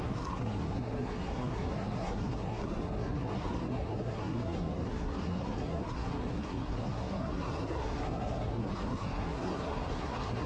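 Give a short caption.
Steady road and wind noise of a car driving along a highway: a continuous low rumble.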